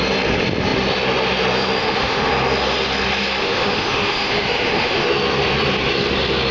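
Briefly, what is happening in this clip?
A Dash 8-Q400's two Pratt & Whitney Canada PW150A turboprop engines running with the propellers turning as the aircraft taxis. The sound is a steady, loud drone with a thin high whine that drifts slowly up and down in pitch.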